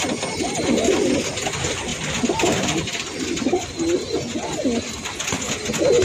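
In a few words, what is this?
pigeon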